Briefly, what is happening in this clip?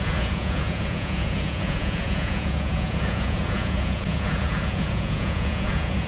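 Freshly built 377-cubic-inch Clevor small-block V8 running steadily at a fast idle of about 1400–1500 RPM during its first run for break-in.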